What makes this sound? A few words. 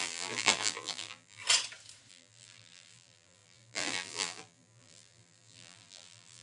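kitchen utensils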